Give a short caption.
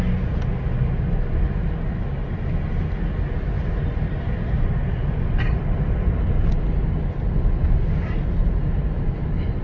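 Car driving, heard from inside the cabin: a steady low engine and road rumble.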